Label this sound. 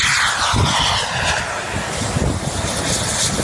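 model jet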